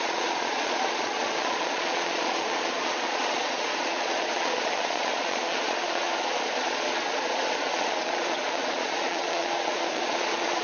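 Water pouring from artificial rock waterfalls into an indoor lazy river, a loud, steady rushing that fills the echoing hall.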